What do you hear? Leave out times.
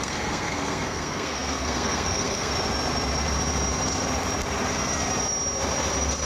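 Stick (shielded metal arc) welding on steel plate: the electrode's arc crackling and hissing steadily.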